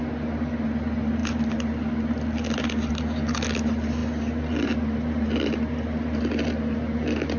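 Crunching of a hard, dry bagel crisp topped with tomato bruschetta as it is bitten and chewed: a string of separate sharp crunches a second or so apart. A steady low hum runs underneath.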